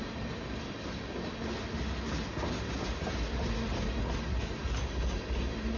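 Empty oil tank cars of a freight train rolling past, steel wheels clacking over the rail joints above a low rumble. The clacks grow louder and more frequent from about two seconds in.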